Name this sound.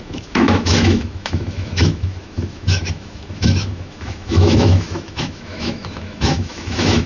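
handling parts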